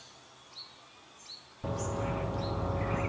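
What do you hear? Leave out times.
Wild birds chirping in short, scattered calls.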